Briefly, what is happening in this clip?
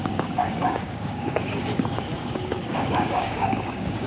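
Indistinct voices of people in the background, with scattered rustles and knocks from a phone camera rubbing against clothing as it is carried.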